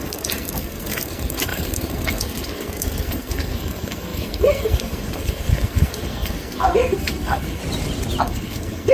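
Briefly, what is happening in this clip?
Chickens clucking, many short calls scattered through, over a steady background noise.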